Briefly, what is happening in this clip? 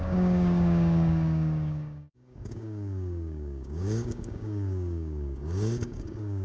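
Volkswagen Golf 6R's turbocharged 2.0-litre four-cylinder through a valved sport exhaust, accelerating hard with the engine note climbing and dropping at two quick upshifts.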